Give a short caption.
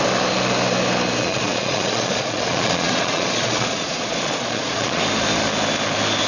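MBB Bo 105 helicopter running on its skids just after touchdown, with its rotors turning and its twin Allison 250 turboshaft engines running steadily.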